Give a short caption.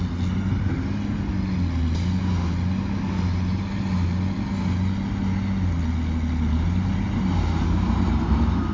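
Heavy diesel engines of a wheel loader and a dump truck running, with a backup alarm beeping over and over at a steady pace.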